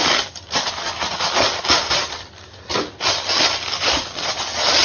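Tissue paper packing rustling and crinkling as hands pull it apart inside a shoebox, in uneven bursts with a couple of short pauses.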